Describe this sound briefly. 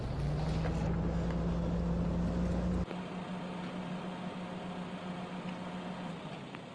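Outdoor clips cut one after another.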